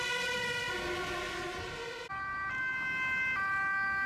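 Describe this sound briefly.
Two-tone siren of a MAN fire engine passing, alternating between a high and a low note over engine rumble.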